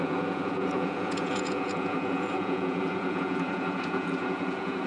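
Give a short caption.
Archdale vertical milling machine running steadily, a constant motor-and-gearbox hum.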